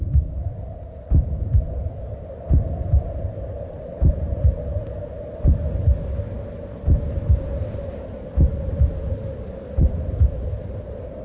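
Slow heartbeat, a double thump about every one and a half seconds, over a steady hum.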